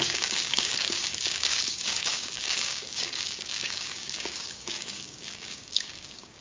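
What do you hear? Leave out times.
Plastic instant-noodle wrapper and foil sauce sachet crinkling and rustling as they are handled and squeezed.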